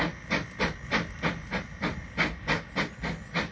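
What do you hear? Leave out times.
Narrow-gauge 4-6-0 steam locomotive No. 168 working a passenger train.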